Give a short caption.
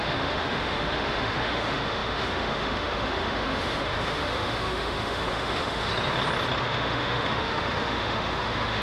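A steady running engine or machine, with a faint high whine over it.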